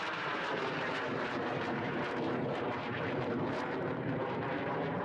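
Hawker Hunter single-engine jet flying overhead in a display: a steady, continuous jet engine rush, its pitch sliding slightly downward near the start as it passes.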